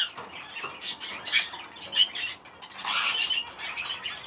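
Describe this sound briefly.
Caged parrots, a green-cheeked conure among them, squawking and chirping in repeated short calls, with two quick runs of chirps.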